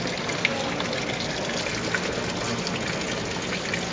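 Water pouring from a carved stone wall-fountain spout and splashing steadily into a stone basin.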